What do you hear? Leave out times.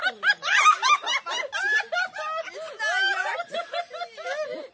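A group of women laughing hard together, several voices overlapping in continuous giggles and cackles.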